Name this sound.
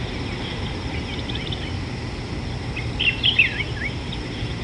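bird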